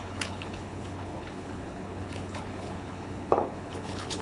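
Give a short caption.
Kitchen food-preparation sounds: scattered light clicks and taps.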